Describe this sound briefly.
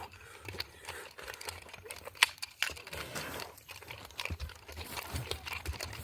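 Irregular crunching and clicking as a nunchaku is swung and feet shift on dry straw and earth.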